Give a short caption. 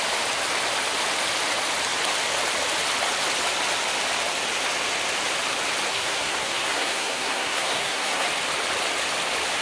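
Shallow mountain stream rushing over rocks.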